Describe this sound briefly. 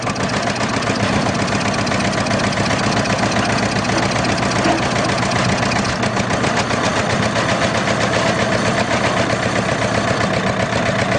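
Two-cylinder Petter PH2 air-cooled diesel engine of a Benford dumper running steadily with a rapid, even knock, just hand-cranked into life after standing unused for a long time.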